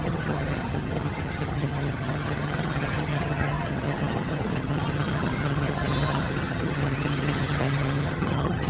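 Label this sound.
ambient noise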